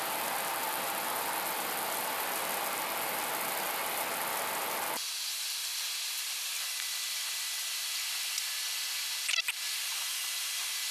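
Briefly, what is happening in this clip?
Steady hiss of cockpit noise inside an Airbus A320 with its engines running after start.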